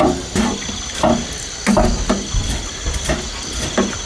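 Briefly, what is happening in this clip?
A cleaver chopping chillies on a thick round wooden chopping board.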